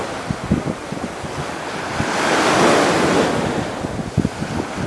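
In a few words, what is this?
ocean waves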